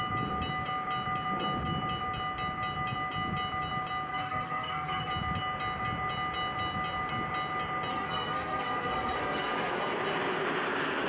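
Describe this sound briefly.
Level-crossing warning bells, mechanical strikers on bells, ringing a fast, steady clatter of strokes.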